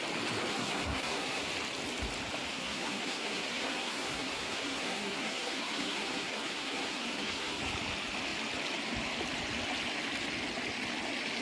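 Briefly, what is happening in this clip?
Shallow river water running and gurgling over rocks in a steady rush.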